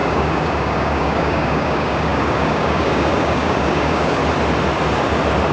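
Steady rushing of sea surf washing over a rocky shore, an even noise with no single wave break standing out.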